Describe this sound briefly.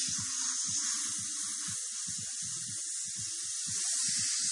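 Compressed-air blow gun hissing steadily as it blows air across an iPhone 4S logic board to clean off seawater.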